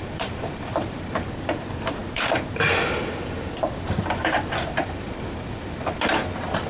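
Scissors snipping plastic zip ties among computer cables: a scattering of sharp, irregular snips and clicks, the loudest about two seconds in.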